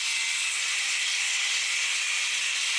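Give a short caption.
Angle grinder cutting into a metal bicycle frame: the disc grinding on the metal gives a steady high-pitched hiss over the motor's whine, starting suddenly and dipping slightly now and then as the pressure changes.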